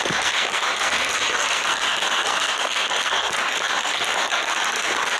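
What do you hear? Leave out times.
Audience applauding: a loud, dense round of clapping from many hands.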